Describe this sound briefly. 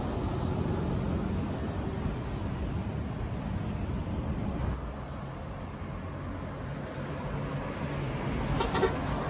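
Heavy semi-trailer trucks' diesel engines running and driving past.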